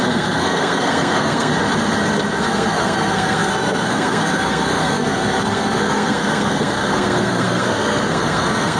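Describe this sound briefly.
Haul truck's diesel engine running as the truck drives over rough dirt, heard from inside the cab, its pitch rising and falling with the throttle.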